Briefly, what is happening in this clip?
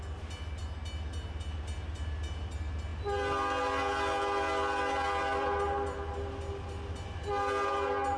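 Norfolk Southern diesel locomotive approaching, its engine rumble growing louder, while its air horn sounds four blasts: long, long, short, long, the standard signal for a grade crossing.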